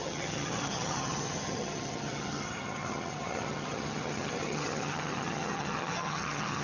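Street traffic noise: a motor vehicle's engine running close by, with a steady low hum that grows louder in the second half.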